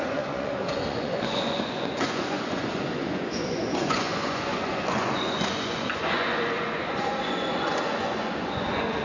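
Badminton rally: rackets striking the shuttlecock in sharp, irregularly spaced hits, with short high squeaks of shoes on the court mat over a steady murmur of the large hall.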